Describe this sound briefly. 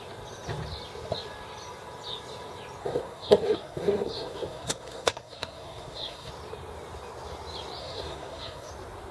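Metal parts of a bicycle drum-brake hub and a steel wrench clinking and knocking against each other and the wooden table as the hub is taken apart.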